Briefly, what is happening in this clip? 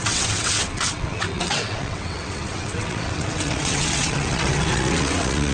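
Busy street background.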